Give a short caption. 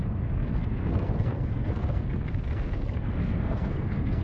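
Loud, steady wind buffeting and rumbling on the microphone, as from a camera moving fast through the air.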